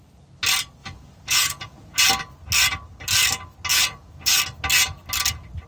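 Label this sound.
ratchet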